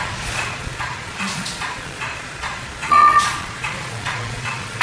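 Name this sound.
clock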